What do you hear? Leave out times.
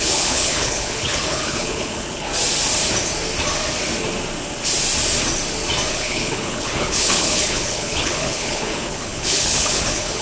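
Automatic book-cover case-making machine running.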